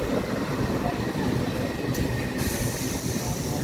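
Electric multiple-unit suburban local train moving alongside the platform: a steady low rumble of its wheels and running gear.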